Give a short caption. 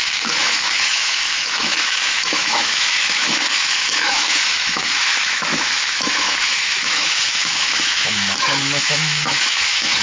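Pieces of pork hitting hot oil in an iron kadai.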